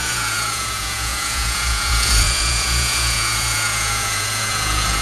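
Alloy Shark coaxial toy RC helicopter flying close by: its electric motors whine and the twin rotors buzz steadily, with the pitch wavering slightly.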